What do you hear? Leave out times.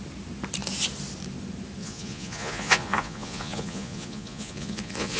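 Glossy magazine pages being handled and turned by hand: paper rustling and crinkling in short scattered bursts.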